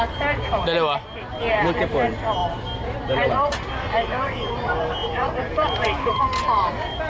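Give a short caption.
People talking over the steady low rumble of a busy subway station.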